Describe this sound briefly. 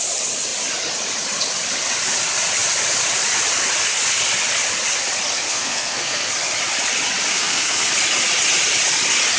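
Whitewater of a river cascade pouring over rocks and a small dam weir.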